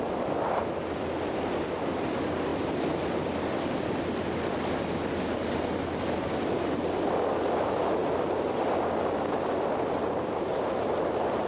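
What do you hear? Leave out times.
Steady rush of wind buffeting the microphone and water noise from a boat running at speed.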